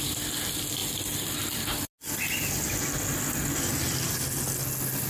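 Garden hose spraying a jet of water, thumb over the end, onto sand: a steady rushing hiss. It cuts out abruptly a little over one and a half seconds in, and a similar steady hiss carries on after the break.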